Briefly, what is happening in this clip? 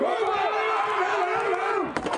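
Shouting voices of a crowd and officials.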